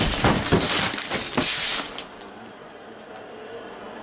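A person crashing into a stacked cardboard box, folded duvet, pillow and suitcase and knocking them over onto bedding on the floor: a jumble of thuds and rustling that dies down about two seconds in.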